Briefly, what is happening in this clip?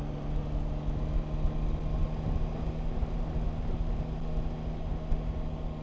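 Yamaha Tracer 9 GT's 890 cc three-cylinder engine heard from the bike itself.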